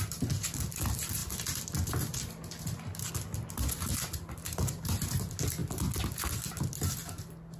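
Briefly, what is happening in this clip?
A Jack Russell Terrier puppy's claws and paws clicking and skittering on a hardwood floor as it scrambles and pounces, in quick irregular flurries with short pauses between.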